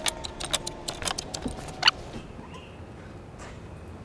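Light, irregular clicks and taps of a tape measure and tool-belt gear being handled while stud positions are marked on a 2x4 bottom plate, ending about two seconds in with a brief squeak.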